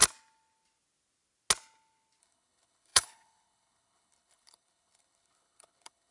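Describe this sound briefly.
Ten shots from a Daystate Red Wolf .22 PCP air rifle firing slugs. There is one shot.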